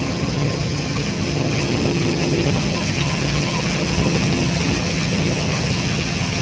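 Fountain water jets rushing up and splashing back down into the pool: a steady, even rush of falling water.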